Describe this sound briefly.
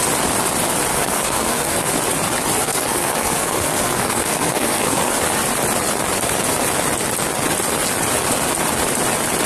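Heavy rain falling steadily, a dense even wash of sound full of fine drop ticks.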